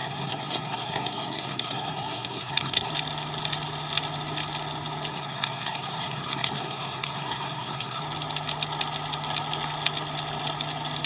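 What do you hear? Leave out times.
Underwater ambience through a diving camera: a steady low hum under a constant faint crackle, with scattered sharp clicks.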